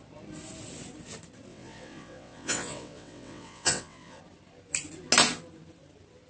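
A brief soft rustle, then four sharp clicks and clinks of small hard objects handled on a tabletop, spread over the second half, the last one a little longer.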